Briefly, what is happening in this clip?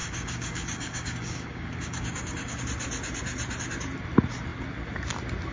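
Felt-tip marker scribbling on a paper card.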